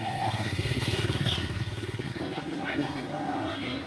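Motorcycle engine running steadily close by, a low pulsing drone, with people talking over it.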